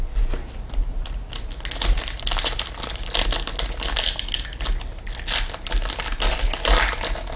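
Foil wrapper of a 2012 Elite Extra Edition baseball card pack being torn open and crinkled by hand: a dense run of crackles from about one and a half seconds in, loudest in two spells in the middle and near the end.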